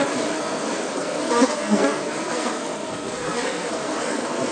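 A swarm of flying insects buzzing: a dense, wavering drone, with a couple of brief louder passes around one and a half to two seconds in.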